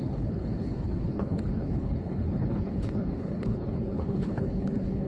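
Steady airliner cabin noise during taxi: the jet engines and air system make a constant low hum with a held mid-pitched tone. Light clicks come and go through it.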